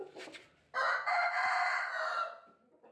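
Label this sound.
rooster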